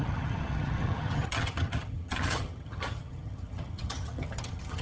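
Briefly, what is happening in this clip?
A front door unlatched and swung open with a few clicks and a knock.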